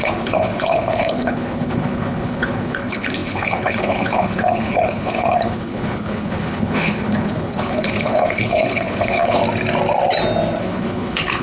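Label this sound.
wine pouring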